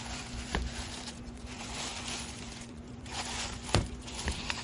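Crumpled paper lining a bowl crinkling and rustling as eggs are handled and nestled into it, with a few light knocks, the sharpest about four seconds in.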